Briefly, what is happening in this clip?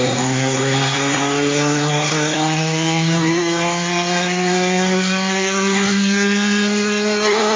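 Tuned 94 cc reed-valve two-stroke engine of a Hercules Ultra II, fitted with an experimental exhaust, running on a roller dyno in sixth gear.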